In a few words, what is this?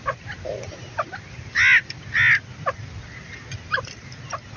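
francolin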